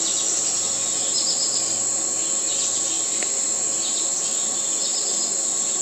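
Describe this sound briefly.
Insect chorus making a steady, unbroken high-pitched trill, with faint short chirps scattered through it.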